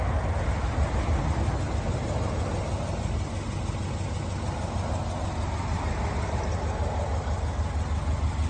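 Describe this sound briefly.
Subaru Impreza STi Type UK's turbocharged flat-four engine idling steadily with an even low rumble.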